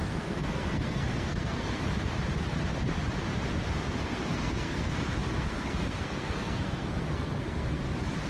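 Steady rush of water jetting from a dam outlet into the river far below, mixed with wind buffeting the microphone.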